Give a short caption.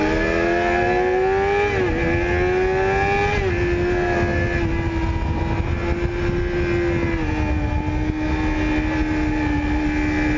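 Sport motorcycle engine heard from onboard.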